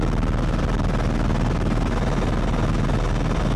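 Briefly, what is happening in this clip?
Steady cabin noise of a Eurocopter EC130 EcoStar helicopter in flight: the turbine and rotor run evenly and heavy in the low end.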